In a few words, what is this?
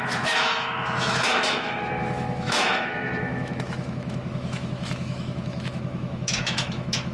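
hammer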